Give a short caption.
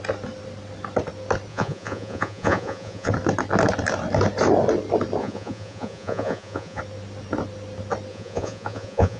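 Scissors and hands working at a clear plastic toy box: irregular snips, clicks, scrapes and crinkles of plastic and card.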